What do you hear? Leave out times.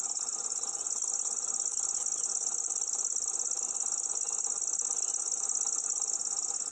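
Common grasshopper warbler reeling.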